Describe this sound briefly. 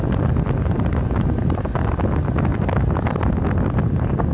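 Heavy wind buffeting the microphone from a ride on a Suzuki Burgman 650 maxi-scooter, a constant low rumble with irregular gusty thumps, with the scooter's running and road noise mixed in underneath.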